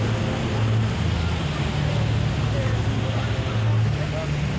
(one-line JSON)
{"title": "Alexanderplatz, Berlin, Germany - Construction works, a tour guide, a man playing percussions, trams.", "date": "2021-09-02 14:00:00", "description": "A sunny day in September.\nTascam DR-05 and Soundman OKM1.", "latitude": "52.52", "longitude": "13.41", "altitude": "38", "timezone": "Europe/Berlin"}